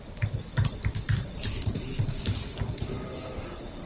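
Typing on a computer keyboard: a quick, irregular run of about ten faint keystrokes.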